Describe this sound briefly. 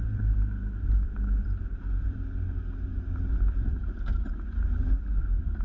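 Toyota Hilux heard from inside the cab while driving over a rough dirt track: the engine runs with its pitch rising and falling under a heavy low rumble, and scattered knocks and rattles come from the cab and body over the bumps.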